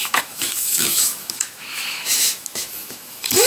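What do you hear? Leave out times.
A square sheet of origami paper being folded and creased by hand.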